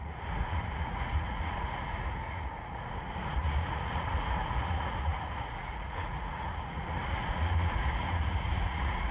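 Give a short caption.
Alpine skis hissing and scraping over firm, wind-textured snow through a series of turns, with wind buffeting the microphone in uneven gusts.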